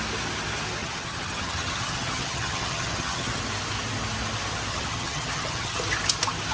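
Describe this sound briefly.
Steady rush of water running into a koi holding vat, over a low steady hum.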